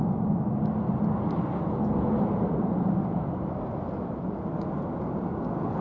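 Airbus A320-214's CFM56-5B jet engines heard from the ground as the airliner descends on approach to land: a steady, even engine noise.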